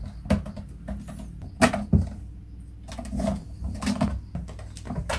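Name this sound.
cat scratching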